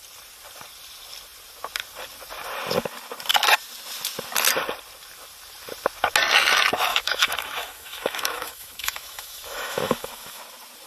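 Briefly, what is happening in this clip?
Leaves and thin branches rustling and crackling as hands push and pull through a dense shrub among tall dry grass, with a few sharp snaps of twigs.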